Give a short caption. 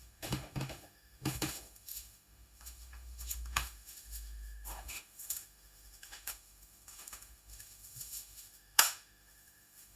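Small handling sounds of a Nokia N93 phone being worked on over bubble wrap: scattered sharp clicks and taps of its plastic and metal casing.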